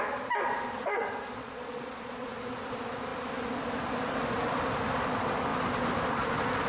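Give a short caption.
A honeybee swarm buzzing in the air.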